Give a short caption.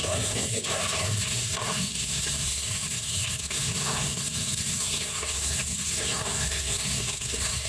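Chopped onions sizzling steadily in hot cooking oil in a pot, stirred with a metal ladle that scrapes against the pot now and then.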